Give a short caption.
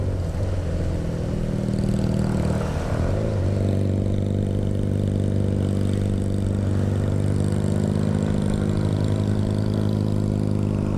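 Motorcycle engine running under load while pulling up a steep road, its note rising slowly.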